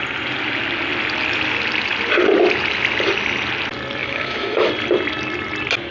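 Deep-frying oil sizzling in a pan as fried gujiyas are lifted out with a metal slotted skimmer. The sizzle eases off in the second half, with a few knocks and sharp clicks of the metal skimmer against the pan.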